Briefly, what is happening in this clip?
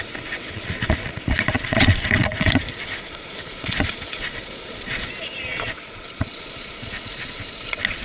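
Steady rush of river rapids, broken by loud bumps and rubbing close to the microphone.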